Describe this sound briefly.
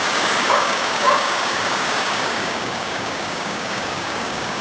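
Shallow mountain stream rushing and splashing over rocks.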